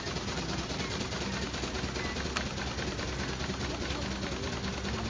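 Steam traction engine running with its flywheel driving a long flat belt, plausibly to a threshing machine: a steady, rapid, unbroken clatter of exhaust beats and belt-driven machinery.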